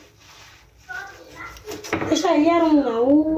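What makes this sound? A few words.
child voice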